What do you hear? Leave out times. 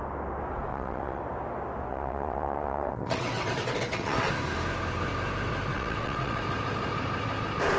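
A diesel pickup truck engine running.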